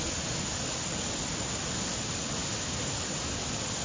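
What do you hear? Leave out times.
Waterfall at high spring-runoff flow: a steady, loud rush of whitewater pouring over rock ledges.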